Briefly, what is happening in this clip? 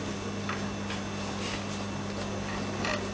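Room tone in a pause between sentences.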